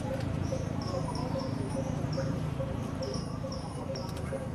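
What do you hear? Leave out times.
Outdoor ambience.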